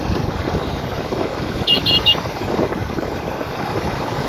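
Motorcycle engines running on the move, with wind buffeting the microphone as a steady rumbling noise. About two seconds in there are three quick, high-pitched beeps.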